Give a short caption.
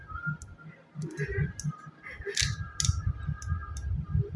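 Okuma Ceymar TGF-1000 spinning reel handled close to the microphone: scattered sharp clicks from its parts.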